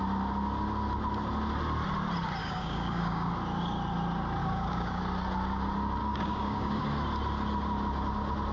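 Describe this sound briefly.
Go-kart motor running hard through a lap, its whine dropping in pitch into the corners and climbing again on the straights.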